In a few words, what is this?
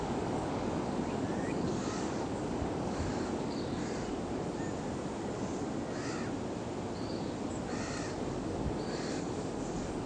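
animal calls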